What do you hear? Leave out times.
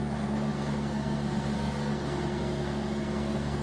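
Cessna 172's four-cylinder Lycoming engine and propeller at full takeoff power during the takeoff roll, heard from inside the cabin as a steady drone.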